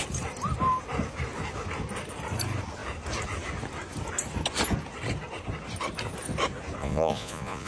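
A crowd of dogs jostling close together, with shuffling and brief whimpers. A short high whine comes about half a second in, and one louder short yelp about three-quarters of the way through.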